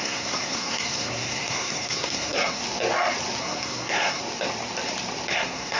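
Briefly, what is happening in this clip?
Minced garlic and red onion sizzling in melted butter in a frying pan, with a plastic spoon stirring through it.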